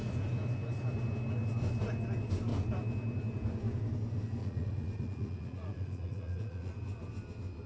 near Skytower, Wroclaw, Polen - Two Tramstops
Two tramstops direction downtown in beautiful Wroclaw, lat at night; machine & human voices talking on mobiles & chatting make the densest of timbre folds. "H2"